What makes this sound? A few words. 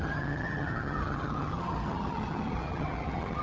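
siren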